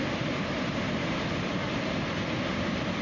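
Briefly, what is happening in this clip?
Dundee Dam's falls on the Passaic River: water pouring over the dam with a steady, unbroken roar.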